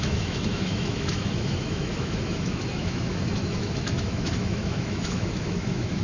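Steady low rumble inside the cabin of a Boeing 777-300ER on approach, the sound of airflow and its GE90 engines, with a few faint ticks.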